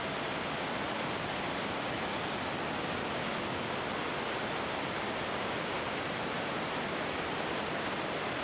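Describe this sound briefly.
Loud, steady rush of whitewater from the Merced River's cascades, running high with spring snowmelt.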